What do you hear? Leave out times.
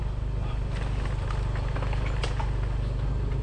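Motorcycle engine running at a steady pace while riding.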